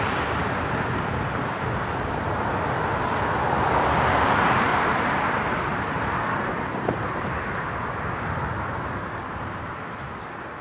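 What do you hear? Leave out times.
Street traffic heard from a moving bicycle: a steady road hum.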